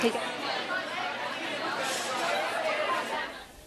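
Indistinct chatter of many voices talking at once, with no single voice standing out. It dies away shortly before the end.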